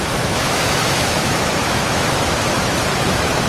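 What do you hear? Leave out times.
Rough ocean surf breaking, a constant, even rush of white water with no single wave standing out.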